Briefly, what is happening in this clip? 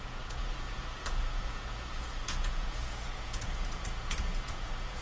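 Computer keyboard typing.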